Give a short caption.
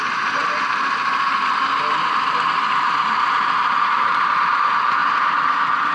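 HO-scale model freight train rolling past.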